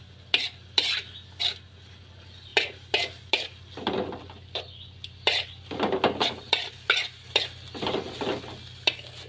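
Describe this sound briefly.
A spatula scraping and knocking against a metal wok in quick, irregular strokes as instant noodles are stir-fried until dry, with a sizzle of frying underneath.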